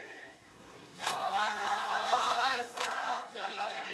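A lead reciter and a group of men chanting a nauha, a Shia lament, in unison, the voices dropping briefly and then swelling loud about a second in. Two sharp hand slaps of chest-beating (matam) fall in time with the chant, nearly two seconds apart.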